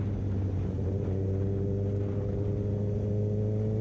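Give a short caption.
Kawasaki ZX-6R's inline-four engine running at steady low revs on the move.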